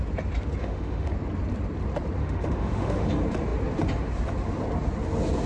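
Steady low outdoor rumble of street traffic and wind on the microphone, with a few faint clicks.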